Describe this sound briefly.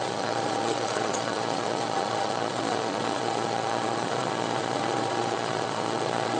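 Milling machine running.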